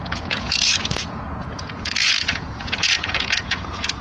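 Metal hand tool working the valve-cover screws on an engine head: scattered clicks, taps and short scrapes of metal on metal as the screws are loosened, with one sharp tick about a second in.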